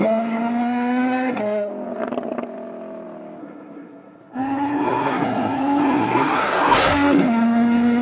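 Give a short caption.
Lamborghini supercar with a Novitec race exhaust accelerating hard through the gears: the engine note climbs, drops back at each upshift and climbs again.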